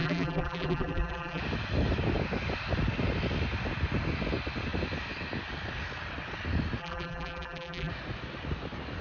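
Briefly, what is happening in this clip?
Aircraft engine noise.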